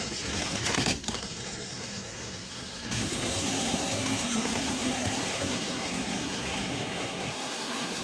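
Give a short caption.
Battery-powered Plarail toy trains running along plastic track, their small gear motors whirring steadily. The sound shifts abruptly several times.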